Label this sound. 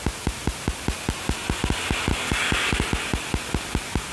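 clicking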